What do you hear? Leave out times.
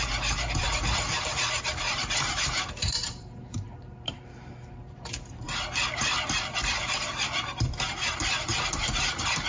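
Wire whisk scraping quickly and steadily against the bottom and sides of a metal pot as it stirs a thin, milky sauce.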